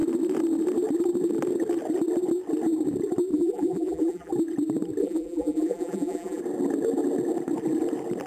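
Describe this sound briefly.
Muffled rushing and sloshing of seawater around a camera held underwater.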